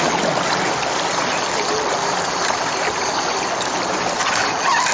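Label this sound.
boat motor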